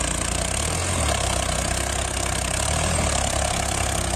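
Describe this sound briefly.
Diesel farm tractors running steadily under load as they drag levelling blades through sand, several engines blending into one continuous low note.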